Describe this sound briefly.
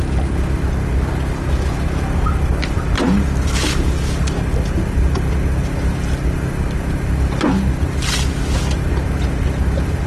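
A small engine-driven water pump running steadily with a low hum.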